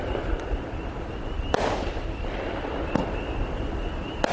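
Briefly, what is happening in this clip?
A 500g consumer fireworks cake (Cutting Edge 'Above and Beyond') firing in a slow sequence.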